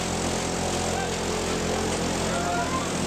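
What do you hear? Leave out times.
Steady drone of a large stationary engine running at a constant speed, with no change in pitch or level.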